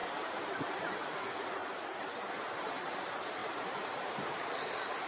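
Zitting cisticola singing: seven sharp, high notes evenly spaced at about three a second, starting about one and a half seconds in, over a steady low hiss.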